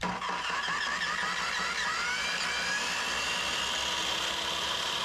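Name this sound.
miter saw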